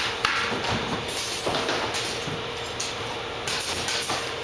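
Printed canvas being slid and handled along a stretcher table's metal rail, with scraping and rustling and one sharp click about half a second in, over a faint steady machine hum.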